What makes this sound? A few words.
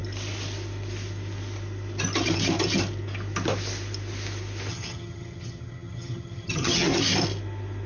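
sewing machine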